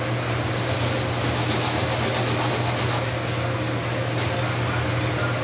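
Steady low mechanical hum over a constant background hiss.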